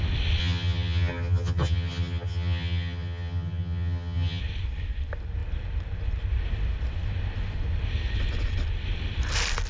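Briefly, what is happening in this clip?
Snowboard riding through powder snow, heard on an action camera's microphone: steady wind buffeting the microphone under the hiss and scrape of the board through the snow.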